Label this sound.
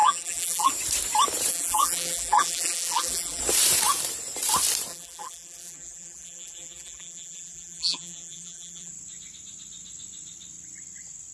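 air rifle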